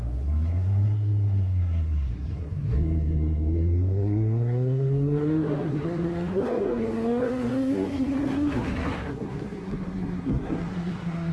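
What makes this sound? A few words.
motorcycle engine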